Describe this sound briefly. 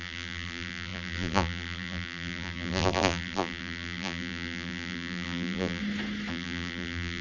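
Scattered small clicks and scrapes of hands working seeds out of a strawberry with a pin over a paper towel.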